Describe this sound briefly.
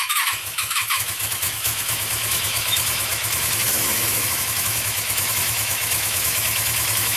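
Suzuki GS500 air-cooled parallel-twin engine, freshly assembled from parts of four engines, being started for the first time. A loud, steady mechanical sound comes on suddenly and runs on, with voices faintly beneath it.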